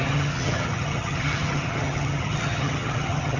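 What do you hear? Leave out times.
Steady low mechanical hum over a faint haze of noise.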